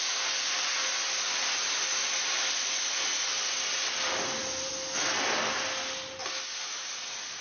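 A loud, steady hiss with a faint steady tone underneath, dropping slightly in level about six seconds in.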